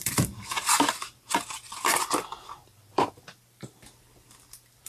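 Crinkling and rustling of Pokémon card packaging: the plastic-wrapped deck and foil booster packs of a Build & Battle box being handled. A run of sharp crackles over the first three seconds, then it goes quiet.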